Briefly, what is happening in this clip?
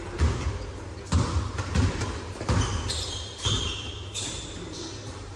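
Basketballs bouncing on a hard gym floor, with repeated irregular thuds that echo in the large hall.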